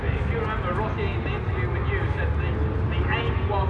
500 cc motorcycle race ... part two ... Starkeys ... Donington Park ... the race and associated noise ... Sony ECM 959 one point stereo mic to Sony Minidisk ...
14 July 2002, ~13:00